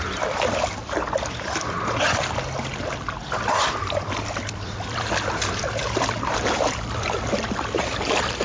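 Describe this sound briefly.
A boxer dog wading in a shallow brook and nosing under the water: irregular sloshing and small splashes.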